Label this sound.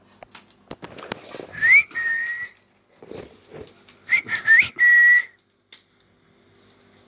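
whistle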